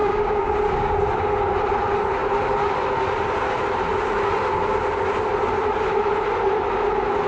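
London Underground Victoria Line train running at speed through a tunnel, heard from inside the carriage: a loud, steady rumbling roar with a steady whine held over it.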